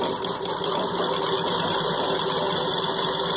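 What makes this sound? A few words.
sewing machine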